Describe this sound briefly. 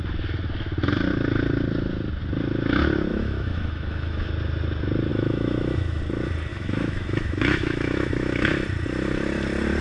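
Crate late model race car's V8 engine running hard under racing throttle.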